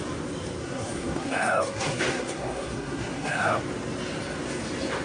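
Two short, high animal calls, each sliding quickly downward in pitch, about two seconds apart.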